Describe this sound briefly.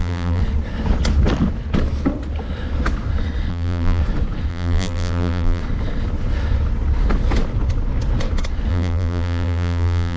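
Heavy wind rumble on the microphone of a camera riding along on a mountain bike, with frequent sharp clicks and rattles from the bike over rough trail.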